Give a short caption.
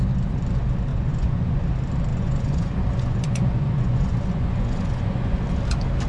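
Steady low rumble and hum inside a Boeing 737-800 cockpit, its engines and air systems running.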